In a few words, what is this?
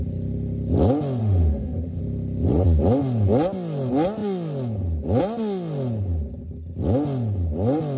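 motorcycle exhaust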